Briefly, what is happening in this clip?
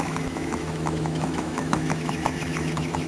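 Hoofbeats of a ridden Tennessee Walking Horse on a dirt track.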